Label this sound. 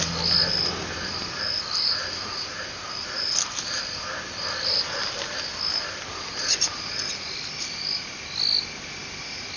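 cricket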